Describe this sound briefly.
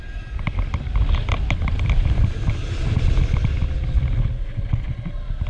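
Zamperla Mega Disk'O ride in motion as the spinning disc swings back and forth along its half-pipe track: wind buffeting the on-board microphone with a low rumble, overlaid with rapid clicking and clattering from the ride.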